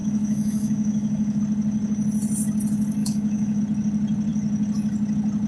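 Semi-truck's diesel engine idling at a standstill: a steady low drone with an even pulse.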